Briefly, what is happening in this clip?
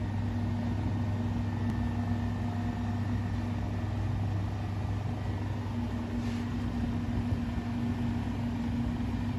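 Steady low machine hum of kitchen equipment throughout.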